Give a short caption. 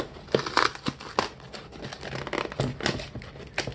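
A cardboard mailing box being cut and torn open, with packing tape and the box's adhesive flap tearing and crinkling.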